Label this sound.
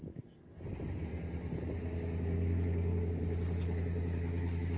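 vehicle engine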